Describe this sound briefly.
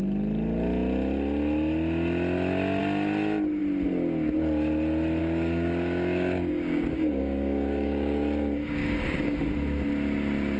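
Audi S5 with an AWE Tuning aftermarket exhaust accelerating hard. The engine note climbs in pitch and drops back sharply at each gear change, several times over.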